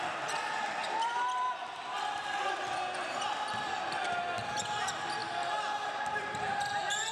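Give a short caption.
Basketball dribbled on a hardwood gym floor, with players and onlookers calling out throughout, echoing in a large hall.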